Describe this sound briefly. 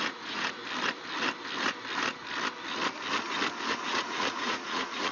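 Electric stand mixer running, its beater working cake batter in a stainless-steel bowl.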